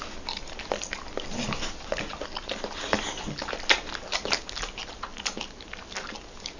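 Two senior staffy-mix dogs chewing pieces of burger patty and licking their lips, a close run of wet mouth clicks and smacks that thins out near the end.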